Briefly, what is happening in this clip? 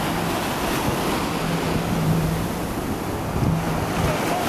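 Wind buffeting the microphone over surf and splashing water, with the low, steady hum of a jet ski's engine coming and going underneath.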